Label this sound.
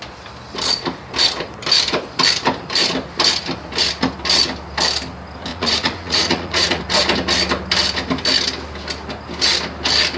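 ratchet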